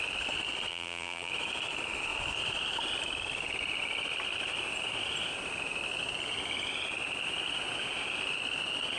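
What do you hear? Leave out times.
A chorus of many frogs calling at once: overlapping rising trills repeated without a break.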